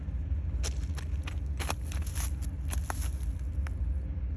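A steady low rumble, with a run of sharp clicks and rattles from about a second in until near the end as the phone is moved low over the trackside ballast stones.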